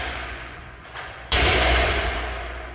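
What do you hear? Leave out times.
Barbell loaded with bumper plates set back down on a rubber gym floor at the bottom of each Pendlay row rep.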